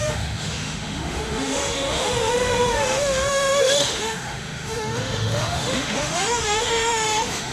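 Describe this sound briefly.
Several RC off-road buggies racing on a dirt track, their motors whining in overlapping pitches that rise and fall as the cars accelerate, brake and jump.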